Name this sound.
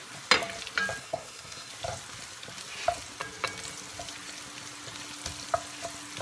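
frying food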